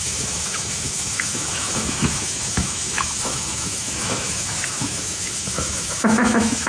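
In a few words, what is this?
eating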